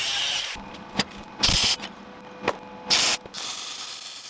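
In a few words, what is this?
angle grinder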